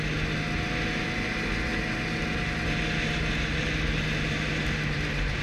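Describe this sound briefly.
Arctic Cat snowmobile running steadily while under way.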